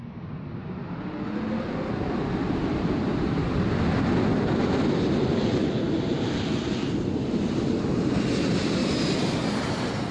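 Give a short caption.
Library recording of an aircraft's reverse thrust.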